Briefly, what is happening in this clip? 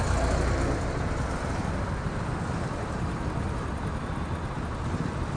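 Motorcycle ride through city traffic: steady engine and road noise.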